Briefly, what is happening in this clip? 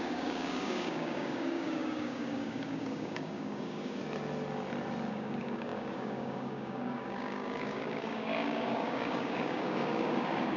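Several racing motorcycle engines running at high revs as the bikes lap an oval track, their pitch rising and falling as they pass and go through the turns.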